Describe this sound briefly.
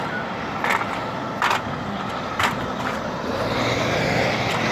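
Road traffic passing, including a semi-truck pulling a flatbed trailer.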